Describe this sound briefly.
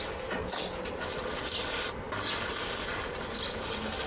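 Electric arc welding overhead on a steel roof frame: a steady crackling hiss from the arc.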